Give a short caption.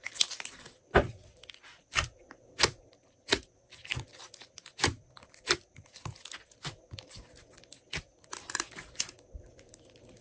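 Glossy slime being kneaded and stretched by hand, giving irregular sticky pops and crackles.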